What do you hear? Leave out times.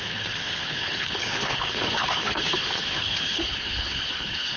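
Steady high-pitched drone of insects.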